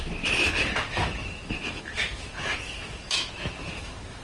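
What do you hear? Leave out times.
Short, breathy animal noises from a dog and a cat close together: several quick puffs of breath.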